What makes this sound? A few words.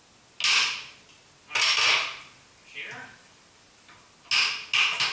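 metal clanks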